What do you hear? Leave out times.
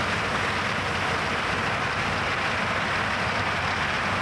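John Deere combine running as it harvests standing corn.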